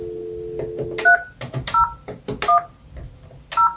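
Dial tone on a FortiFone IP phone, two steady tones that cut off about a second in as the number 3010 is keyed in. Then four short touch-tone (DTMF) beeps follow, each with a light key click, spaced unevenly.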